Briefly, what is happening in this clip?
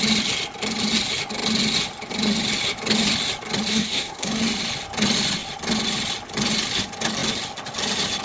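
Wood lathe running while a hand-held turning tool cuts into a spinning glued-up stack of wooden discs.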